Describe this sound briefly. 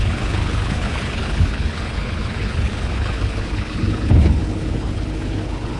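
Hyundai Porter's 2.5-litre diesel engine idling steadily, with a series of sharp knocks and clunks over it.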